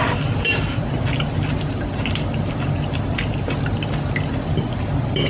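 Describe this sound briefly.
A fork clicking against a pasta bowl while scooping up a bite.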